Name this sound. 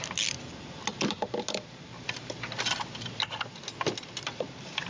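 ratchet wrench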